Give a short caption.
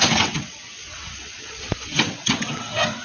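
Wheelbarrow being wheeled and tipped.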